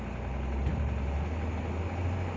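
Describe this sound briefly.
A heavy vehicle engine idling steadily.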